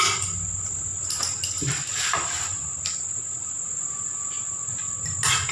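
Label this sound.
cricket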